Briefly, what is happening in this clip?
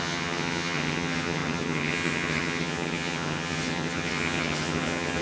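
Embraer E195-E2 jet's Pratt & Whitney PW1900G geared turbofans running at taxi power as the airliner rolls by, a steady engine rush with a held tone running through it.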